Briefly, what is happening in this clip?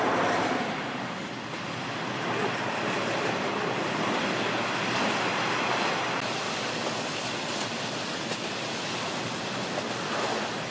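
A KiHa 40 diesel railcar's original DMF15HSA engine running under power, heard from inside the car as a steady drone over the rumble of wheels on rail.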